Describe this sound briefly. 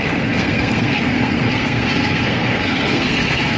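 Steady street traffic and engine noise, with battered fish deep-frying in a large wok of hot oil.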